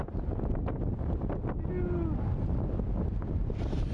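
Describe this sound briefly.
Wind buffeting the microphone of a camera riding on a moving bicycle, a steady rumble with scattered clicks.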